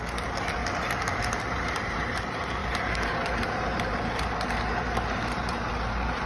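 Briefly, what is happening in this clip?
Electric model train running on its track: a steady motor hum and wheel rumble with a light, continuous ticking of wheels over the rails.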